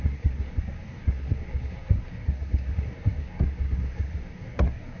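Typing on a computer keyboard: about fifteen dull keystroke thumps at an uneven pace as one word is typed, over a low steady hum.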